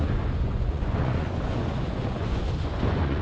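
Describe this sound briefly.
Wind rushing over an action camera's microphone with the rumble of a downhill mountain bike's tyres over a dry, leaf-covered trail at speed, with knocks from bumps.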